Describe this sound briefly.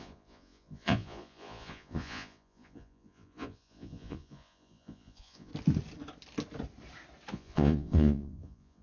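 Irregular knocks, clunks and rustling from a wardrobe door and its concealed hinge being handled and adjusted by hand.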